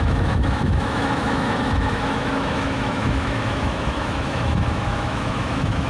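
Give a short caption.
DAF XF tractor unit's Paccar 510 hp diesel engine idling steadily, with irregular gusts of wind buffeting the microphone.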